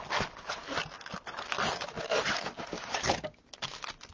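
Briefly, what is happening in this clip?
A cardboard trading-card blaster box being torn open and its wrapped card packs slid out and stacked, a run of rustling, scraping and crinkling with small clicks.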